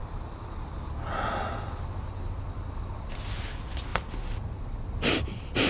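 Men breathing hard and sighing, then fabric rustling as stocking masks are pulled over their heads, and a few short sharp clacks near the end.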